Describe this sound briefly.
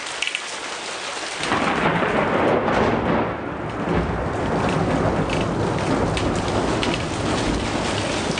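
Thunderstorm: steady rain hissing throughout, with two long rolls of thunder.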